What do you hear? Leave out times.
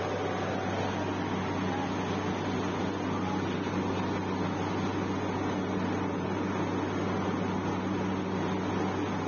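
Truck-mounted borewell drilling rig running steadily while drilling, its engine and compressor noise continuous and loud, with the drilling blowing water and rock cuttings out of the hole.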